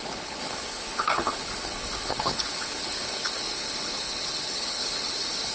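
Small clicks and scrapes of a screwdriver and a plastic case as the screws are taken out of a MotorGuide handheld trolling-motor remote to reach its battery. There is one short cluster about a second in and another around two and a half seconds, over a steady high hiss.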